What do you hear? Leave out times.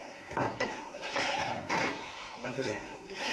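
Several people talking indistinctly around a meal, with a few sharp clicks of chopsticks and porcelain bowls.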